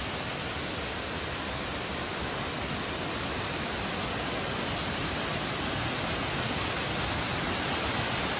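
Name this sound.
waterfall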